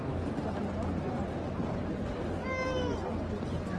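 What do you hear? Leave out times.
Steady low arena background hum.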